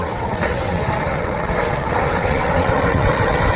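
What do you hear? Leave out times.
Hokkaido Chuo Bus coach pulling away and turning, its diesel engine running with a low rumble and a faint whine that wavers up and down in pitch.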